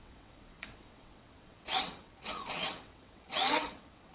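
The Eachine Wizard X220 quadcopter's brushless motors, propellers off, spun up from the transmitter in short throttle blips. A string of brief whines starts about two seconds in, each rising in pitch as the motors spool up. It is a first motor test, showing that the freshly bound receiver and the motors work.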